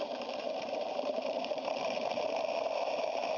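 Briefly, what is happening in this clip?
Steady rush of creek water being drawn into the intake of a 4-inch corrugated Big-O gravity-dredge pipe, heard underwater.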